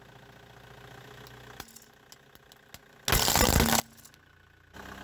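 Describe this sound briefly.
Car tyre rolling over and crushing objects.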